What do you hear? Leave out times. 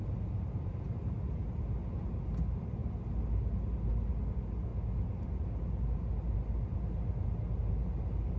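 Heavy truck's diesel engine and tyre noise heard inside the cab while driving, a steady low rumble.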